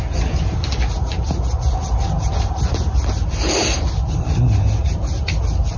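A hand rubbing and scratching a dog's short coat: soft, faint friction noise with light scratchy ticks, and a brief louder rustle about three and a half seconds in.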